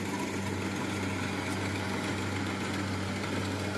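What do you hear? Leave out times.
70 Plus crawler rice combine harvester running steadily while cutting rice.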